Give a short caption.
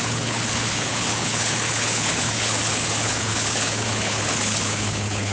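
Motorboat engine running under way, with wind buffeting the microphone and choppy water rushing past the hull.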